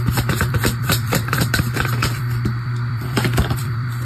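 Tarot cards or paper being handled: a quick run of light, irregular clicks and taps for about two seconds, then a couple more a little later. A steady low hum runs underneath.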